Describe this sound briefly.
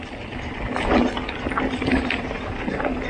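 Mountain bike rolling down a rough dirt trail: tyres running over dirt and stones while the bike rattles over the bumps, with fast mechanical ticking throughout.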